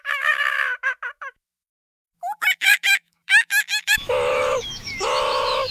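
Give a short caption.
Calls from several animals, one after another: first a quick run of high chirps and twitters.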